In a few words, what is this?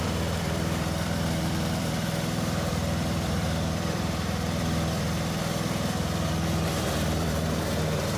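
lawn tractor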